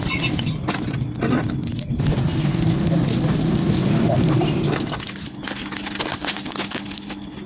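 Wood fire and charcoal crackling, with scattered sharp pops over a steady low rush; it grows quieter about five seconds in, leaving a few isolated pops.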